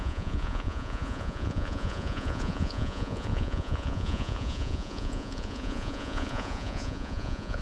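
Steady rushing noise of a mountain bike riding fast down a gravel track: tyres rolling over gravel, with wind buffeting the microphone.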